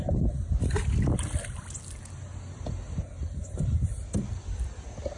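A largemouth bass being let go into a pond, with a brief splash about a second in, followed by faint knocks and a low rumble that fade out.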